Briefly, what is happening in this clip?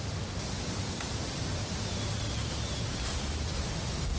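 Leaves and plant stems rustling and snapping now and then as they are picked by hand from the undergrowth.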